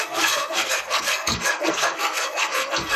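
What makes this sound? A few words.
whisk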